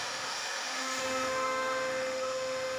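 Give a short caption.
CNC router spindle whining steadily as its bit carves a wooden frame, with a hiss of cutting that swells and dips as the load changes.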